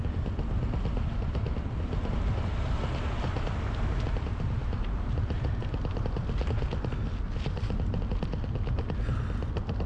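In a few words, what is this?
vehicle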